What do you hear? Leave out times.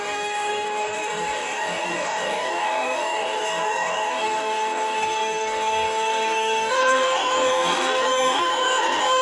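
Electric hand mixer running steadily with a motor whine, its twin wire beaters creaming melted butter and powdered sugar in a glass bowl. The pitch creeps up slowly.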